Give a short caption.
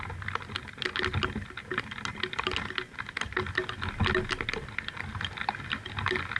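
Raindrops tapping irregularly on a hard surface close to the microphone: a quiet, uneven patter of sharp little clicks.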